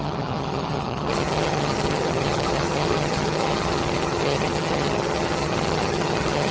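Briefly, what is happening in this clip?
Small gasoline engine of a portable firefighting ventilation fan running steadily at speed, with the blower's rush of air.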